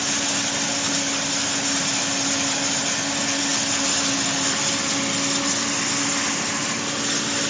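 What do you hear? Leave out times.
Tractor engine and a pull-type forage harvester running steadily under load while cutting and chopping corn for silage: a continuous, even drone.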